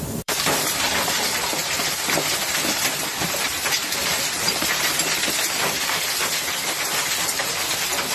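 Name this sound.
hail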